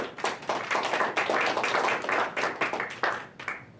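Audience applauding: a few claps build quickly into dense clapping, then thin out to scattered last claps near the end.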